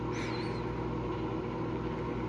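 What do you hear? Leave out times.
Microwave oven running, a steady electrical hum with its fan, while heating food in an aluminum tray that is not sparking.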